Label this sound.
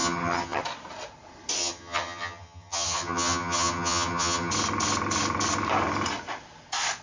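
airbrush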